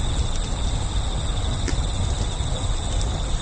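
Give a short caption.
Outdoor ambience: insects trilling steadily and high, over a low steady rumble, with a dozen or so sharp pops scattered throughout.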